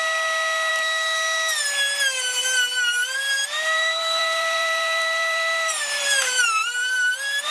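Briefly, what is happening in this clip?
A table saw runs with a steady whine, making repeated quick cuts through hardwood.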